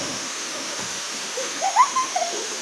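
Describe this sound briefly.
Stream water running and trickling over rocks in a steady rush.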